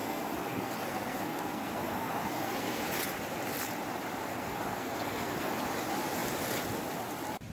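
Surf washing in at the shoreline, a loud steady rush of breaking waves with wind buffeting the microphone. Near the end it cuts off abruptly to a much quieter background.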